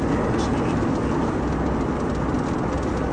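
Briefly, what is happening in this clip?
Steady road, tyre and engine noise heard inside a police patrol car driving at over 100 mph.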